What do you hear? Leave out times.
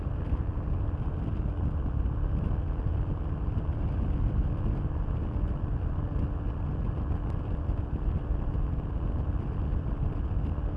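Rotax 582 two-stroke twin of a microlight trike running steadily in flight, mixed with heavy wind rush on the microphone.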